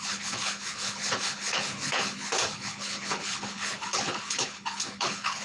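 Board eraser rubbed back and forth across a whiteboard in quick, uneven strokes, wiping off marker writing.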